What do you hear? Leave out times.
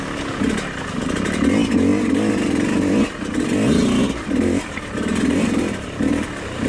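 Yamaha YZ125X two-stroke enduro dirt bike being ridden, its engine revving up and dropping back again and again as the throttle is worked, with occasional knocks.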